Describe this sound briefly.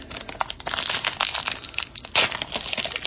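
Foil wrapper of an O-Pee-Chee Platinum hockey card pack crinkling as it is handled and torn open.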